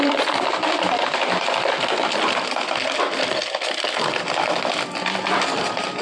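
Crispy fried onions shaken out of a canister, pattering and crackling onto a cheese-topped casserole in a glass baking dish as a dense run of small clicks.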